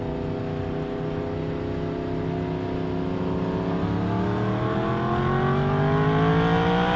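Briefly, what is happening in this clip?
Yamaha MT-10's crossplane inline-four (CP4) engine pulling through its mid range, heard from the rider's seat.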